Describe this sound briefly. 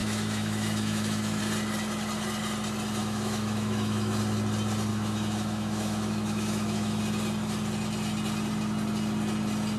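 Vibratory plate compactor running steadily as it is walked over a wet sand bed: an even, loud engine hum with slight rises and dips in level.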